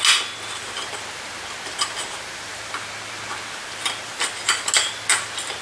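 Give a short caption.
Small metal clutch parts clicking and scraping as washers and clutch shoes are fitted by hand onto the bolts of a Hangkai 3.6 hp outboard motor's clutch.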